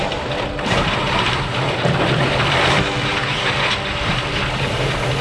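Sailboat's auxiliary engine running steadily as the boat motors along, over the rush of wind and water.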